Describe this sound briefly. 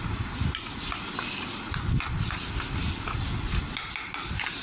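Metal spoon stirring thick masala paste in a ceramic bowl, scraping and clinking against the sides in scattered sharp ticks.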